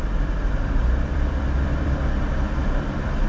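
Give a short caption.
Car driving along the road: steady low engine and road rumble.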